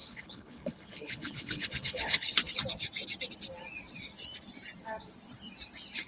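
Hands rubbing together to work in hand sanitiser: soft, quick, dry rubbing strokes that ease off about three and a half seconds in and pick up again near the end.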